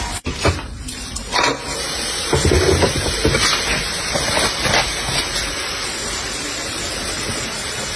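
Steel tongs knocking and clinking a few times against a crucible as it is lifted out of a small melting furnace and tipped, over a steady hiss.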